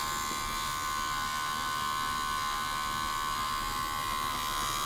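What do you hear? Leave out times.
Electric hair clippers buzzing steadily as the blade trims a beard along the neck and jaw.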